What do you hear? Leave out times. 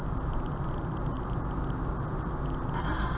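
A car's road noise heard from inside the cabin while driving at about 40 mph: a steady low rumble of tyres and engine. Short sharp rattles or thumps cut through it a few times.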